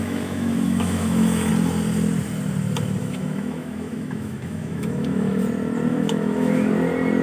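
A motor vehicle engine runs steadily with a slightly uneven pitch, its revs rising somewhat in the second half. A few light clicks sound over it.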